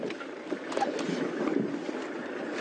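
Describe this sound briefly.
Safari game-drive vehicle's engine running, heard as a steady rough rumble.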